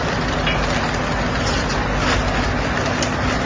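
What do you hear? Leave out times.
Steady hum of a used-clothes baler's hydraulic power unit.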